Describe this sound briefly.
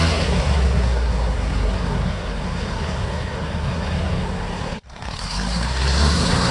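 Diesel farm tractor engines running, revved up and let fall back several times while straining to pull a tractor and trailer stuck in soft soil.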